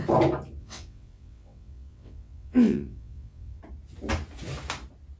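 A woman's wordless vocal sounds with a piece of carrot in her mouth: a loud sound falling in pitch just after the start, a shorter falling one about two and a half seconds in, then a few breathy sounds near the end.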